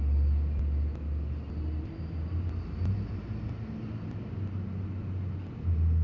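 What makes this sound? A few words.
rumble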